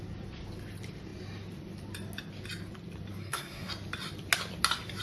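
A metal spoon clinking and scraping against a plate in a series of sharp clicks from about two seconds in, the loudest near the end, over a low steady hum.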